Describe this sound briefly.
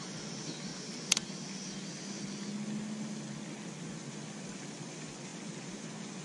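Steady low background hum outdoors.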